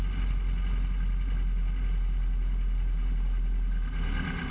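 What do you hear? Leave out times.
Race truck engine heard from inside the cab, running at low revs.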